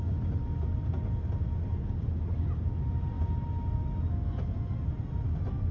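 Steady low rumble of engine and airflow noise inside the passenger cabin of a Boeing 787-9 descending on approach to land.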